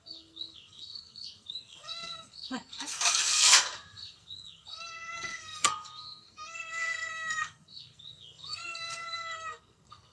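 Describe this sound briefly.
Small birds chirping over and over.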